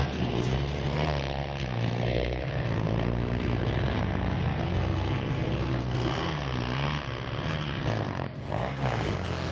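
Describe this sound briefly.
Motocross bike engines revving hard and easing off again and again as riders race over the dirt track's jumps and ruts, the pitch climbing and falling several times.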